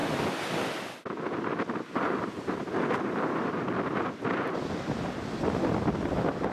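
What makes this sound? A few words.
wind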